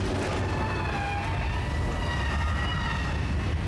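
Loud simulated-earthquake effects: a heavy, continuous low rumble with several high wailing tones sliding up and down above it.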